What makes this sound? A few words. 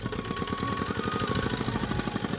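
engine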